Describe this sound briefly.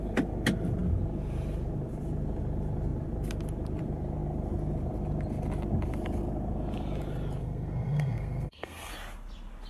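Clicks and rattles.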